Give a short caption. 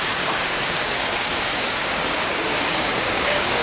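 Steady rush of falling water, an even hiss that does not change.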